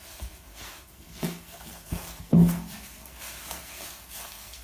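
A sheepskin boot being pulled onto a foot: faint rubbing and handling, a soft knock about one and a half seconds in, and one loud low thump about two and a half seconds in.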